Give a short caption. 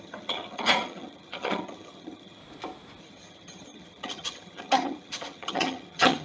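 Carbon fiber ferrule being twisted and pushed onto the sanded wooden end of a paddle shaft.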